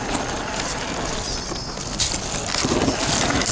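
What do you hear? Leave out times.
Small RC crawler truck driving slowly over loose gravel and stones, its tyres crunching on the rocks with scattered small clicks and knocks.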